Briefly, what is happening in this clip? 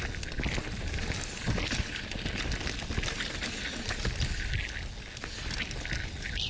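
A Rocky Mountain electric mountain bike ridden downhill on a rough dirt trail: tyres rolling over dirt and roots under a steady rumble of wind buffeting the microphone, with frequent rattles and knocks from the bike over bumps.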